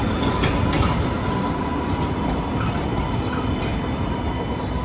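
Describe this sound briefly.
MBTA Green Line Type 7 light rail train of two coupled cars passing close by at low speed on street track.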